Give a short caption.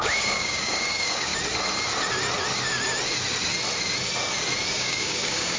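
Cordless drill spinning a hole saw and its pilot bit into an interior door to bore the lockset hole.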